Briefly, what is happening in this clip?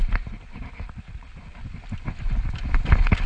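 Mountain bike riding fast down a dirt trail: tyres on loose dirt and gravel and the bike rattling and knocking over bumps, with heavy wind rumbling on the microphone.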